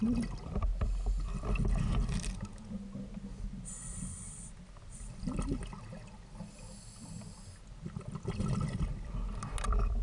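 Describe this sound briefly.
Muffled underwater noise picked up by a submerged camera: a low, uneven rumble of moving water that swells and fades.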